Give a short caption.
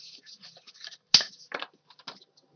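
Sliding paper trimmer cutting through chipboard and being handled.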